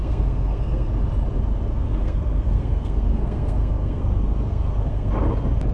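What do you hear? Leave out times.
Steady low rumble of a fishing boat's engine running, with a few faint clicks and knocks through it.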